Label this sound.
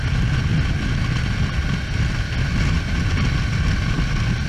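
motorcycle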